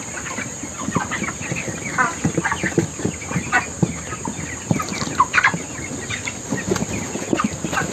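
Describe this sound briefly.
A flock of white broiler chickens making short, scattered clucks and calls, with a few sharp clicks, over a steady high hiss.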